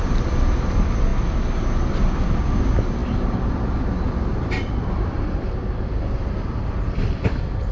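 Steady low hum of a stationary narrow-gauge electric train's onboard equipment, slowly fading. A sharp click comes about two thirds of the way through.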